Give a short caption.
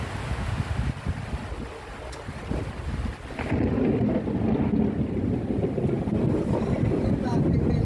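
Rain falling in a windstorm: a steady rain hiss.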